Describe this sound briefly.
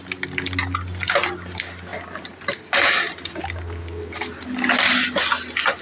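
Hands handling clear plastic toy-train packaging: scattered clicks, taps and short rustles of the plastic.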